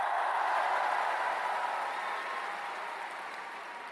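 Audience applauding, loudest at the start and slowly dying away.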